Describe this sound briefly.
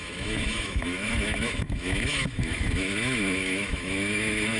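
KTM 200 XC two-stroke single-cylinder dirt bike engine revving up and down over and over as it is ridden up a rocky trail.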